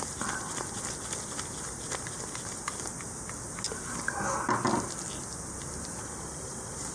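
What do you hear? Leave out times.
Small screwdriver turning a screw into an aluminium plate: faint scattered clicks and scrapes of metal on metal.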